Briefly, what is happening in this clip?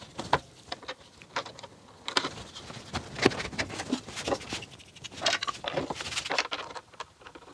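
Irregular light knocks, clicks and clinks of wooden steady-rest parts and their metal hardware being handled and fitted together by hand on a wood lathe.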